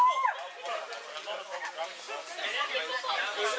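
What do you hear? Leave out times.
Overlapping chatter of several people talking and calling out at once.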